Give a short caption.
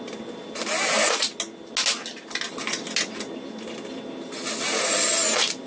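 Cordless drill with a letter A bit drilling holes through metal Bimini-top poles in four short runs, with sharp clicks and knocks of the metal tubes being handled between the runs.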